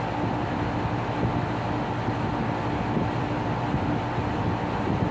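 2001 Carrier 5-ton central air conditioner running steadily: an even rushing hum from the outdoor unit's fan and compressor, with a steady mid-pitched tone over it.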